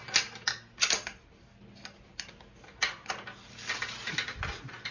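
Scattered sharp clicks and taps of metal parts being handled while a bicycle's handlebar stem is worked back into the fork, with a low thump near the end.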